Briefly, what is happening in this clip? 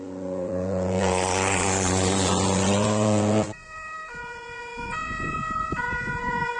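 Rally cars driven flat out in several short cuts, engines rising in pitch as they accelerate hard, with a stretch of engine and tyre noise through a roundabout.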